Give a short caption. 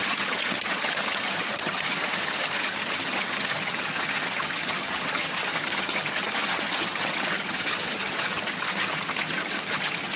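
Light rain pattering steadily, with many scattered sharper drop ticks.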